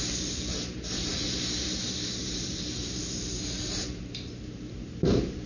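Aerosol spray adhesive hissing from a can in two long bursts, with a brief break about half a second in, stopping about three and a half seconds in. Near the end comes a single sharp knock as the can is set down on the table.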